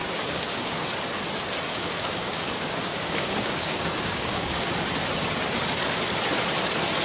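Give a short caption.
Steady heavy rain falling: an even hiss with scattered individual drops ticking through it.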